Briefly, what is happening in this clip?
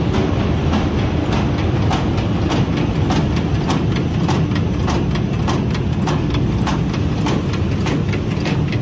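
Defective-diaper separation machinery running: a steady mechanical drone with a hum and a dense, irregular run of clicks and rattles.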